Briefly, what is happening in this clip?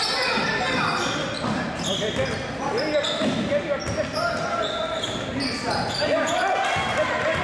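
Basketball game on a hardwood gym floor: the ball bouncing, sneakers squeaking in short high chirps, and players and spectators talking and calling out, echoing around the hall.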